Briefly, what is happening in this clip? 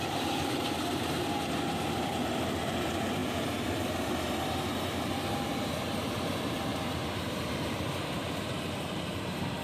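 Yanmar 82V crawler combine harvester running as it harvests rice: a steady engine and machinery drone that grows louder as the machine comes close.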